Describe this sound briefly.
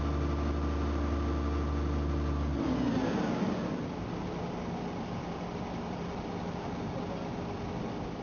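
Mobile crane's diesel engine running at high revs.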